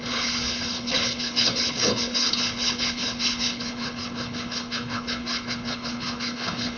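Steel blade held in a sharpening jig being rubbed back and forth on a fine DMT diamond stone to hone the bevel: rhythmic rasping strokes, about three a second.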